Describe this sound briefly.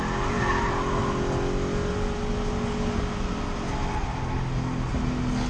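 2013 Scion FR-S's 2.0-litre flat-four engine through a TRD exhaust, heard from inside the cabin while lapping a race track.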